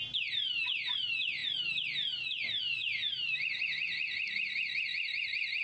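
Motorcycle alarm siren from a GPS tracker alarm system fitted to a Yamaha NMAX 155, sounding continuously because the anti-theft (anti-robbery) lockout has been triggered. It plays a string of falling whoops, about two a second, then about three and a half seconds in switches to a rapid up-and-down warble.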